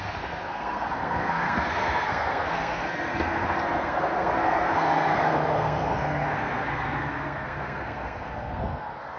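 Noise of a passing vehicle that swells slowly to a peak about halfway through and then fades away.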